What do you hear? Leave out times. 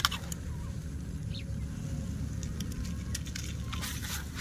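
Table knife stirring and scraping egg in a foil tray over a small tin-can fire: scattered sharp clicks and crinkles.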